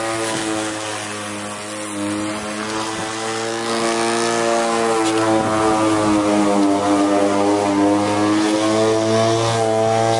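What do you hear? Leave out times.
Black & Decker cordless electric lawn mower running and cutting grass: a steady whir of motor and spinning blade, its pitch wavering slightly up and down as it works through the grass.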